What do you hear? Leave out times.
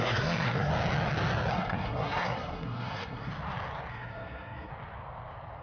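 Jet engine noise.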